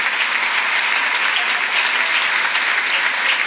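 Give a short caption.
A large congregation applauding steadily.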